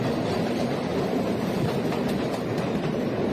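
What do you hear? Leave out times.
Narrow-gauge toy train running through a long rail tunnel: a loud, steady roar of wheels on rails, enclosed by the tunnel walls.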